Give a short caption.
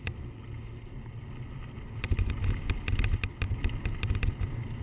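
Downhill mountain bike running fast down a rough dirt trail, heard from an onboard camera: wind rumbling on the microphone with constant rattling and knocking as the bike hits bumps.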